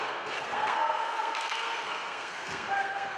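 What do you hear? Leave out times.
Live ice hockey play in a rink: a steady wash of skates scraping the ice and crowd noise, broken by a handful of sharp clacks and thuds from sticks, the puck and the boards, with a few brief shouts.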